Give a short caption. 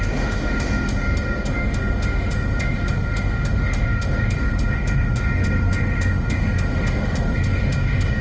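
Metra commuter train on the tracks.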